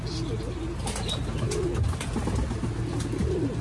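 Racing pigeons cooing softly in the loft, low wavering calls repeating throughout, with a few sharp light clicks.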